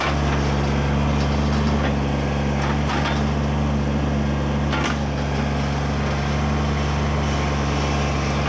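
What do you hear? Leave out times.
Kubota B2601 compact tractor's three-cylinder diesel engine running steadily under loader work, with knocks and clattering as the stump bucket digs and strikes dirt and roots.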